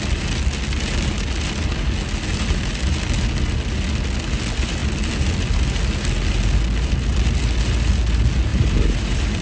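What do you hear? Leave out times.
Steady road noise of a car driving on a wet freeway in heavy rain, heard from inside the cabin: a deep rumble under a hiss of wet tyres and rain on the windshield.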